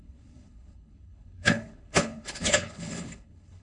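Quilted fabric and zipper tape being handled and slid into place on a sewing machine bed: two sharp clicks about half a second apart near the middle, then a short rubbing of cloth.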